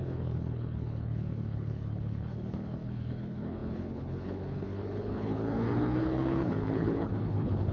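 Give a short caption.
The 1301 cc V-twin of a stock 2021 KTM 1290 Super Duke R, heard onboard while riding. It pulls up through the gears, the pitch climbing and dropping back at each upshift.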